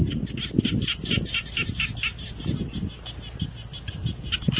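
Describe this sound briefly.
A bird calling.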